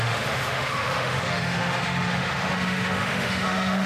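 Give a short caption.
An engine running, its pitch shifting up and down in steps.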